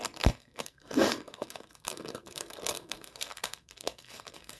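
Small clear plastic bags of diamond-painting drills crinkling as they are handled and moved about, in an irregular run of crackles with the loudest crumple about a second in.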